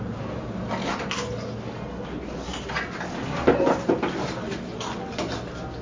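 Potato chips being bitten and crunched straight from bowls, with irregular crisp crackles and occasional light clinks of the bowls.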